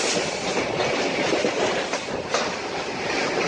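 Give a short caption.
SuperVia Série 500 electric commuter train running, heard from an open window: a steady rumble of wheels on rail with irregular clickety-clack over joints and switches and some wheel squeal.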